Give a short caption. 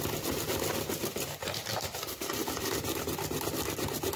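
Small wire hand whisk beating eggs and sugar in a plastic bowl: a fast, continuous scratchy rattle of the whisk against the bowl and gritty sugar.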